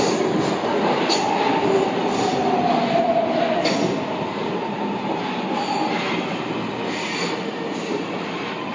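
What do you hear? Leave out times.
São Paulo Metro Line 1 train arriving and slowing along the platform. Wheel and rail noise builds as it approaches, with sharp clicks over the rails and a falling whine as it brakes. A fainter high falling squeal comes later, as the noise eases off.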